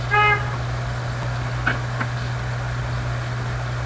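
Steady low electrical hum, with a brief pitched beep about a third of a second in and two faint clicks around two seconds in.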